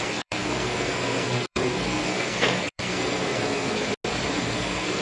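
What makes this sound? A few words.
room noise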